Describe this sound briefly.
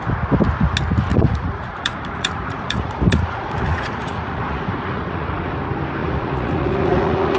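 Repeated sharp clicks, irregularly spaced, of a lighter being worked at the burner of a small portable propane grill with the gas on; the burner does not catch yet.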